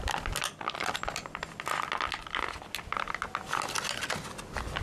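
Plastic blister packaging crinkling and crackling in a flurry of sharp clicks as hands bend and pry at it to free a small toy horse from its card-backed pack.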